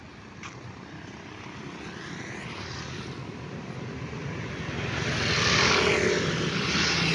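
Road traffic approaching and passing: engine and tyre noise builds gradually over several seconds and peaks as a motorcycle goes by close, about five and a half seconds in.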